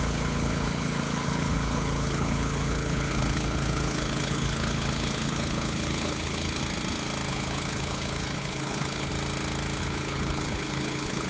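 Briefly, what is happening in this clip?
Skip-loader truck's engine running steadily, driving the hydraulics as the skip-lift arms swing loaded bulk bags onto the deck.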